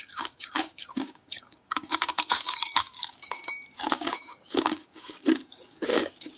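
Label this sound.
ice chewing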